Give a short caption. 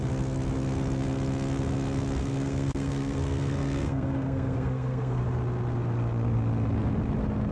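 KTM Duke 390's single-cylinder engine running under way through a Remus S-Flow exhaust with its silencer insert fitted.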